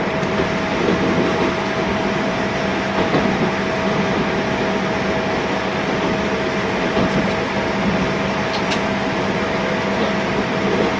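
Steady running noise inside the passenger cabin of an E6-series Akita Shinkansen Komachi train moving along the track, an even rumble and hiss with a constant low hum and a steady mid-pitched tone underneath.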